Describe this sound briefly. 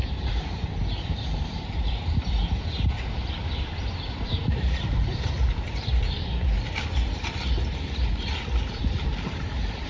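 A loaded metal shopping cart pushed over concrete and asphalt, its wheels and wire frame rattling and clattering unevenly.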